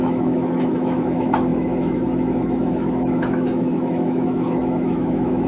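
A steady low appliance-like hum runs throughout. Over it come a few faint taps and scrapes of a spatula in a measuring cup as sour cream is scooped, mostly in the first half.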